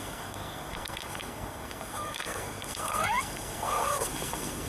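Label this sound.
cat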